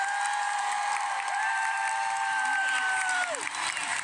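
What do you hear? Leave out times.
Live theatre audience cheering and screaming.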